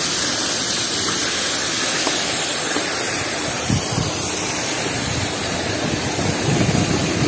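Steady rushing hiss of wind and rolling tyres on the microphone of a camera carried on a mountain bike riding down a trail, with a couple of faint knocks about four seconds in and gusty wind buffeting building near the end.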